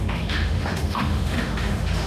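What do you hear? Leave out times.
American bully puppies eating from metal bowls: scattered small wet clicks and clinks of chewing and muzzles against the bowls, over a low steady hum.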